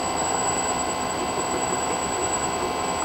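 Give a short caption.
Open desktop computer running: steady whirr of its cooling fans with a steady electrical hum and thin whines.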